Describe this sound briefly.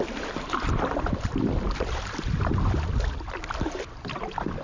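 Double-bladed kayak paddle dipping and splashing in the sea as a sit-on-top kayak is paddled along, with irregular splashes and knocks.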